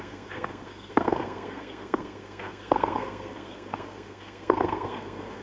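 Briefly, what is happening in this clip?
Tennis racket strings striking the ball in a long baseline rally on a clay court.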